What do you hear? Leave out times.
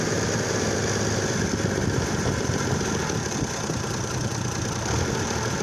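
International Harvester turbocharged diesel engine running, with a steady high turbocharger whine from the open compressor inlet.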